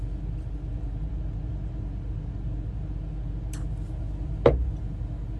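A metal spoon stirring pink colorant into liquid soft-bait plastic in a glass measuring cup, with a faint click and then one sharp knock near the end, over a steady low rumble from something running in the shop.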